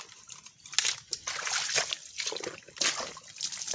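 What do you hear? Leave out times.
Footsteps wading through shallow water and mud: an irregular series of splashing steps.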